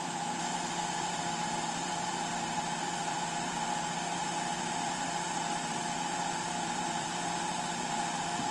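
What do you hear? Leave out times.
Diesel engine of a SANY 55X-6 concrete boom pump truck running steadily with a constant whine, driving the hydraulics while the outriggers are set out.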